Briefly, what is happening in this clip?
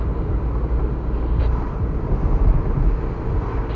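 A car driving along a town street, heard from inside the cabin: a steady low rumble of engine and tyre noise.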